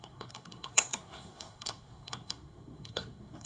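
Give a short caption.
Irregular light clicks and taps of badminton racket string being handled on a racket mounted in a stringing machine.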